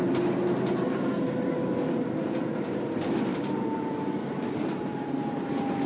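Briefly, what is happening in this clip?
Mercedes-Benz O405 bus under way, its OM447H six-cylinder diesel and ZF 4HP500 automatic gearbox whining and rising in pitch as it pulls away through the gears.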